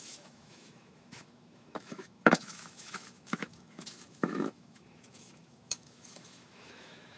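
A stick knocking and scraping against a terracotta flower pot and its dry potting soil and leaves: a run of irregular clinks and taps, the loudest a sharp knock about two seconds in.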